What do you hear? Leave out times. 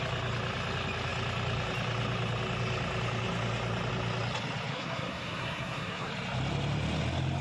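John Deere 5050D tractor's three-cylinder diesel engine running steadily under load as the rear wheels dig into sand.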